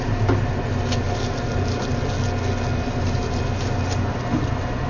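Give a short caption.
Steady low machine hum holding several constant tones, with scattered light clicks and handling noises over it.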